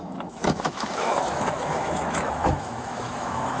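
Roadside traffic noise picked up on a police body camera, with a few sharp knocks as the officer gets out of a patrol car.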